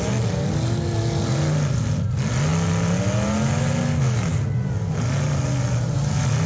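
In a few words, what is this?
car engine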